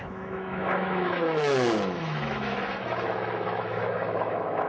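Piston-engined unlimited-class racing airplane flying fast past the listener. Its engine drone falls sharply in pitch as it goes by, from about a second in to near three seconds, then carries on as a steady lower drone.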